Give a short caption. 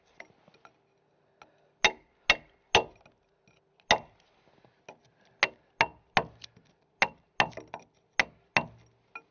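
Wide wood chisel cutting into a log's cog notch.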